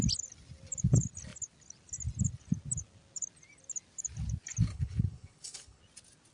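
Pipit nestlings' thin, high-pitched begging cheeps, rapid and continuous at first, then sparser in the second half. Several low dull thumps come through, louder than the cheeps.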